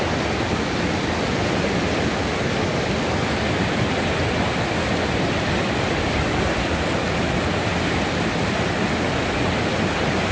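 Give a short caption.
Whitewater river rapids rushing steadily over boulders.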